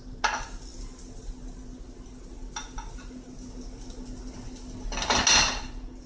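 Cookware and utensils clattering in a kitchen while pancakes are cooked. There is a light clink about half a second in and a few soft clicks around three seconds. About five and a half seconds in comes a louder metallic clatter with a brief ring. A steady low hum runs underneath.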